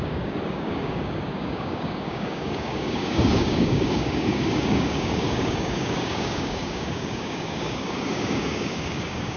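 Sea surf washing and breaking against shore rocks close by, with wind buffeting the microphone; a wave breaks louder about three and a half seconds in.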